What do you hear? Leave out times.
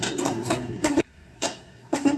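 Tap water running and splashing at a kitchen sink, with repeated sharp knocks and clatter of utensils.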